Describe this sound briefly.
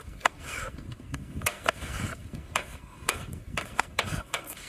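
A knife chopping vegetables on a steel plate, its blade clicking and tapping against the metal many times.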